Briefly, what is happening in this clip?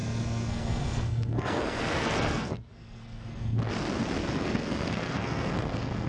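Wind rushing in at the open door of a small single-engine high-wing plane in flight, buffeting the microphone, over the steady drone of the plane's engine.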